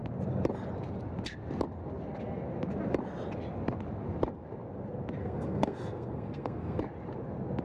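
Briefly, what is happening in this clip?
Tennis ball struck back and forth in a long baseline rally.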